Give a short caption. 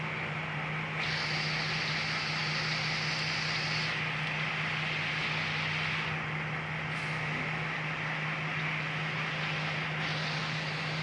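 Loaded heavy truck's diesel engine running steadily under way, a deep even hum heard from inside the cab.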